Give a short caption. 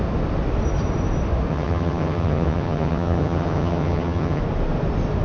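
Steady city street traffic noise: a continuous rumble of engines and tyres.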